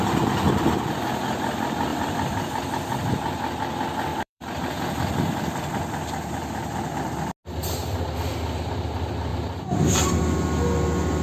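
Diesel engine of a Mitsubishi Fuso Super Great tractor unit idling steadily. The sound drops out briefly twice and is a little louder for the last couple of seconds.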